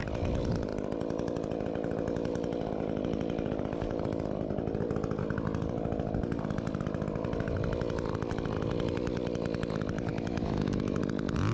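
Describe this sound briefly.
Top-handle chainsaw cutting ash limbs.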